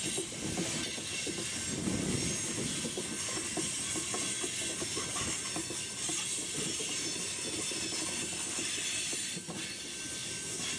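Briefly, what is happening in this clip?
Loaded coal train cars rolling past: steel wheels clattering and squealing on the rail with a steady hiss.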